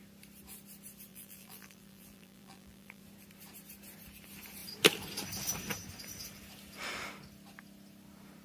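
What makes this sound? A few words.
collar tag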